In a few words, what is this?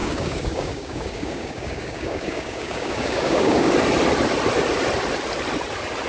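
waves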